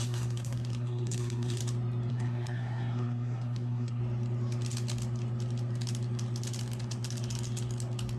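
Foil seasoning sachets tapped and crinkled over a bowl: a few short clusters of light taps and rustling, over a steady low hum.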